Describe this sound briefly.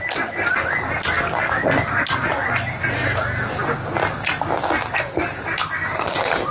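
Close-up eating sounds: wet chewing and lip-smacking with sharp mouth clicks, a person eating chicken curry and rice by hand.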